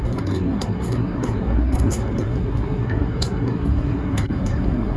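Raw shrimp being peeled by hand: scattered small crackling clicks as the shells come off, with one sharper click about three and a half seconds in, over a steady low hum.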